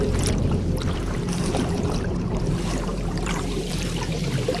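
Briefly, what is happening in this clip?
Underwater sound.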